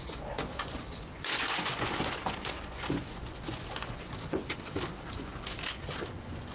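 Portuguese Podengo Medio puppies scrabbling and tussling in a plastic turtle-sandbox lid: claws scratching and clicking on the hard plastic, with a louder scrape of about a second starting about a second in as the shell is jostled.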